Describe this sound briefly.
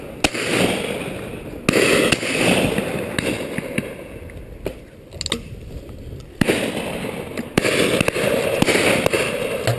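Shotguns firing irregularly along a line of guns on a driven pheasant drive: sharp reports, a few close and loud, many fainter and more distant.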